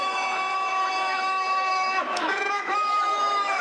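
Race announcer's voice drawn out into two long held calls, the second a little higher, as the horses break from the starting gate, over crowd noise.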